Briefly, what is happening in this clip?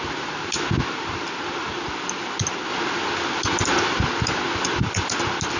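Typing on a computer keyboard.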